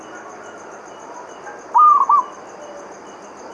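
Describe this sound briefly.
Local Javanese zebra dove (perkutut) cooing.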